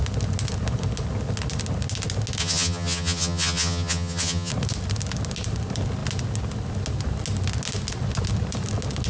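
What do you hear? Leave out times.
Wood fire with sneakers burning in it, crackling with many sharp pops and snaps over a steady low rumble.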